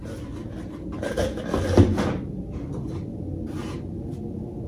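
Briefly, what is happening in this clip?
A gold-painted box being handled and its lid opened.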